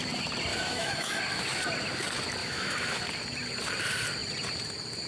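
Quail in stacked plastic transport crates giving a few faint short calls over a steady high-pitched hum. A few sharp clicks come through, the loudest about a second in.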